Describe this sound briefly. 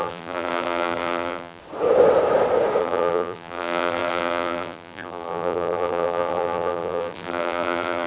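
A man breathing deeply and slowly in and out, about seven long breaths with short pauses between them, recovering after a set of push-ups.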